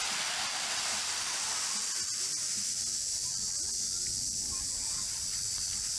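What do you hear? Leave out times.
Small waves washing onto a sandy beach.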